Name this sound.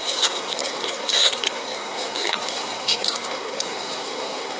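CO2 magazine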